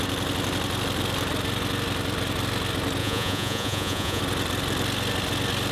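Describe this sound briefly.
Mountfield petrol lawn mower's Briggs & Stratton engine running steadily after its first start in a year, a little slow and lumpy.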